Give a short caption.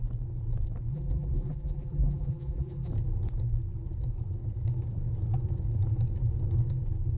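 Road bike's rear tyre rolling over tarmac, a steady low rumble of tyre and road vibration picked up right beside the wheel, with frequent small knocks and rattles from bumps in the road surface.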